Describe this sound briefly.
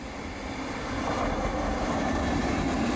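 An EF65 DC electric locomotive running light at speed, with no train behind it, passing on the rails.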